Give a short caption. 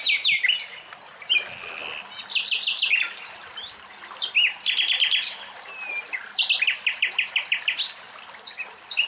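Common nightingale singing.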